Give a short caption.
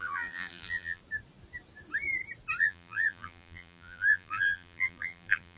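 Coyote yips and whimpers.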